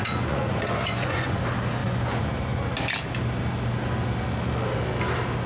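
Plating clatter: a few sharp clinks of metal and dishware against a plate, the loudest about three seconds in, over a steady low kitchen hum.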